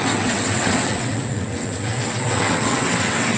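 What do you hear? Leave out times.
Model train running on the layout's track.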